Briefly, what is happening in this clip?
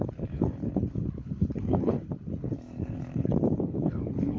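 A baby hippo's low, moo-like bellowing distress calls, repeated several times as a lion bites it, over continuous rough scuffling noise from the struggle.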